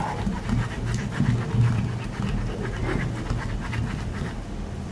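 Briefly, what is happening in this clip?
Watermelon flesh rubbed by hand against a stainless-steel mesh strainer to press out the juice and hold back the seeds: a faint, repeated rasping of short strokes.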